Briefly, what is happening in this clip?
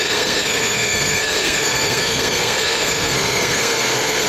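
Table saw running and ripping through a thick hardwood board with its blade raised to the maximum height. The sound is a steady motor whine with cutting noise, and its pitch wavers a few times as the feed changes.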